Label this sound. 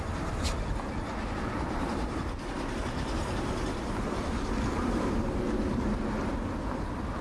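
jet engine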